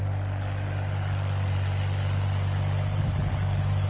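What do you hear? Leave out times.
Mahindra 265 tractor's three-cylinder diesel engine running steadily under load while it drives a rotavator through wet soil.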